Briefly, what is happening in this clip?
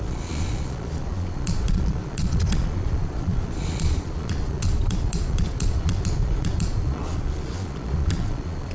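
Irregular clicking and tapping of a computer keyboard and mouse, with a few short scratchy strokes, over a steady low hum.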